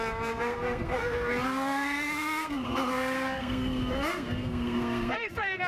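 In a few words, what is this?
motorcycle engine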